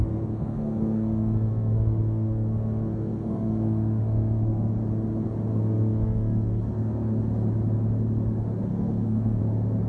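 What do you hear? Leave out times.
Piston engines and propellers of a small twin-engine plane droning steadily in climb, heard inside the cabin, with a slow, regular throb in the tone.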